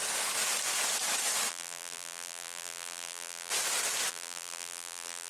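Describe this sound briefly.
Heavy rain coming down steadily, a dense hiss full of small pattering drops hitting roofs and surfaces.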